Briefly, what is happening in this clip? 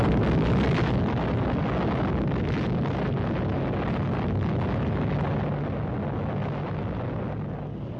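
Deep rumble of a large explosion: a dense, steady rush of noise that slowly dies away.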